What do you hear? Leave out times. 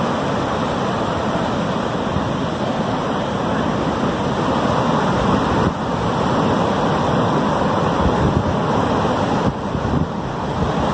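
Atlantic surf breaking and washing up the beach: a steady rush of waves.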